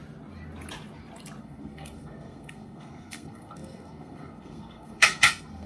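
Close-up eating sounds: soft, wet mouth noises and small clicks while chewing mashed potatoes, then two sharp clinks of a fork against a china plate about four and a half seconds in.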